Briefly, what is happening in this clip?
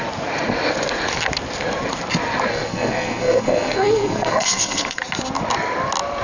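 A herd of bulls coming down a muddy hill track, their hooves knocking irregularly over a steady background rush.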